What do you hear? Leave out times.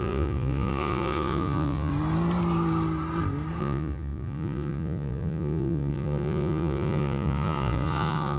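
Side-by-side UTV engine revving up and down over and over while it spins donuts in loose sand, its pitch swelling and dropping in quick waves, with spinning tyres throwing sand.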